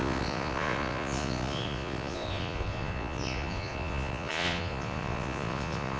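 A small plastic lighter is set down on a table with one sharp click about four and a half seconds in, over a steady low background hum.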